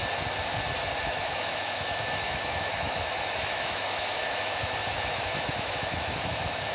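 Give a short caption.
Handheld hair dryer running steadily, blowing air onto glowing barbecue coals: an even rush of air with a faint steady high whine.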